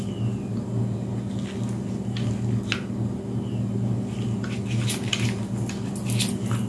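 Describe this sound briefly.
Small metallic clicks, taps and scrapes of a pistol's slide, barrel and recoil spring being handled and fitted together.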